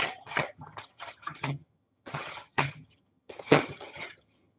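A cardboard hobby box of Upper Deck SPx hockey cards being opened and its foil packs taken out: a run of short rustles, scrapes and crinkles in three clusters.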